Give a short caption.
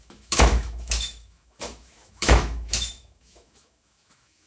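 Wooden interior door banging.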